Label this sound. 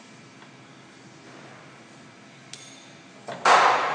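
milling machine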